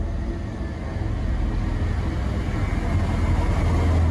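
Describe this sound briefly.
Diesel train running through the station.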